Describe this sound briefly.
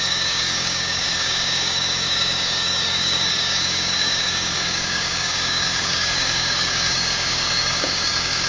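Ford C-Max's four-cylinder petrol engine idling.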